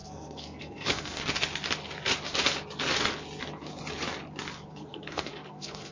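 A folded paper instruction leaflet being unfolded and handled, with irregular rustling and crinkling of the paper.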